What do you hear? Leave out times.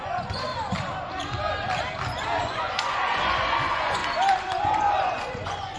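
Basketball game in a gym: the ball dribbling and bouncing on the hardwood court under a steady hubbub of players' and spectators' voices and shouts.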